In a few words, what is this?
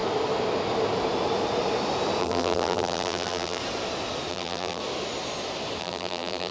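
jet engine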